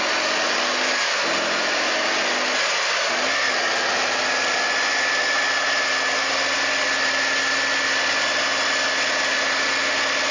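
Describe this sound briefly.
Heavy off-road trial truck's diesel engine labouring under load as it crawls up a steep dirt slope, its note repeatedly rising as the throttle is opened and falling back. A steady high whine runs under it.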